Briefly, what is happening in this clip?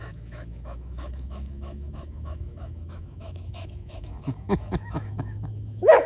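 Dogs barking at each other through a chain-link fence.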